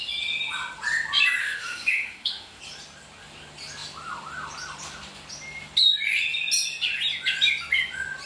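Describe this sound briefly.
A chestnut-capped thrush (anis kembang) singing in a cage: bursts of quick, varied whistled phrases with short pauses between them. The bird is singing freely just after its moult.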